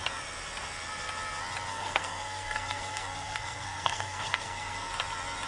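A small electric motor whirring faintly and steadily in a slightly wavering whine, with a few light clicks, one about one and a half seconds in and two near the end.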